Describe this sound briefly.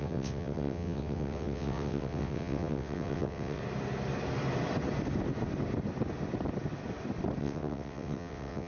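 A game-drive vehicle's engine runs steadily, with wind on the microphone.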